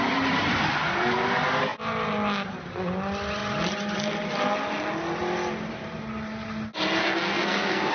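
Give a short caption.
Drift cars sliding through a course with their tyres spinning and squealing, engines revving up and falling back again and again as they hold the slides.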